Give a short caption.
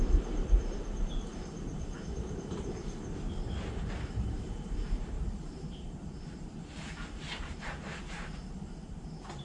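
Hands splashing and rubbing soapy water over a tubeless tyre and its alloy rim, spreading foam along the bead to check for air leaks.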